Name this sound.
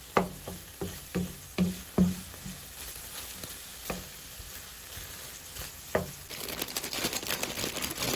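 frying pan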